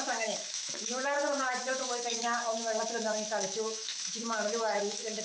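A woman talking, with fish frying in oil underneath: a steady hiss with scattered crackles.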